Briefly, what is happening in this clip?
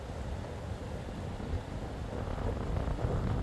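Storm noise.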